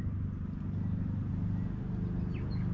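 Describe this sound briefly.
Steady low hum of an idling engine.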